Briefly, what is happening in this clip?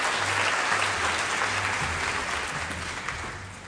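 Concert-hall audience applauding the conductor's entrance.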